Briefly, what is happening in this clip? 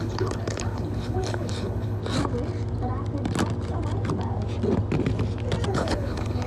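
Rustling and crinkling from close handling and movement, with scattered clicks over a steady low hum.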